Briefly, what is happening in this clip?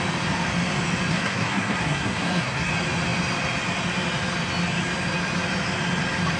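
BNSF freight train's covered hopper cars rolling past close by.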